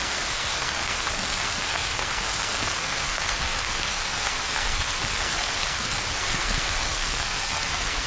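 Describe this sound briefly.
Steady rain falling, an even hiss with a few louder drops standing out now and then.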